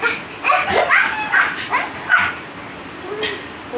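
A young child's short, high-pitched squeals and yelps during rough play, several quick calls that rise and fall in pitch in the first two and a half seconds, then quieter.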